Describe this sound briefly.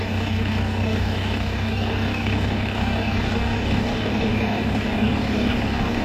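Diesel-type engine of a rough-terrain forklift running steadily at idle, a constant low hum.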